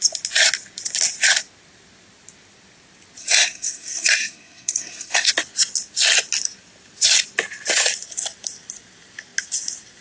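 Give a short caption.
Butter slime being pressed, poked and pulled apart by fingers, giving short, irregular, sticky crackling and tearing sounds.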